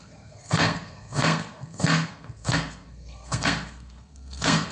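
Kitchen knife cutting a raw potato into long strips on a plastic cutting board: about six separate cuts, each a short knock of the blade onto the board, spaced a little over half a second apart.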